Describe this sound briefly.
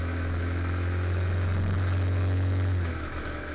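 Motorcycle engine running steadily at road speed.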